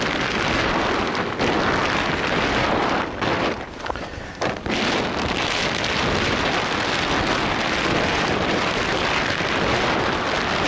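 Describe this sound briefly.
Wind buffeting the camera microphone, a loud steady rushing with a couple of brief lulls.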